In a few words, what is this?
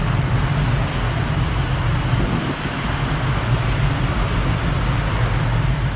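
ambient rumble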